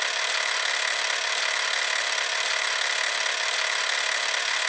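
A steady, even hiss like static, unchanging in level, with no rhythm or pitch movement.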